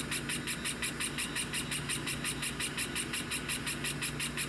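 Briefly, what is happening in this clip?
3D printing pen's filament feed motor running as it extrudes PLA.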